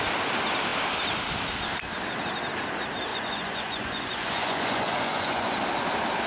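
Ocean surf breaking and washing on a sandy beach, a steady rushing noise, with one sharp click about one and a half seconds in.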